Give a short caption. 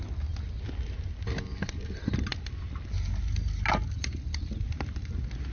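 Split sticks of wood being laid by hand over a small kindling fire in a steel fire pit.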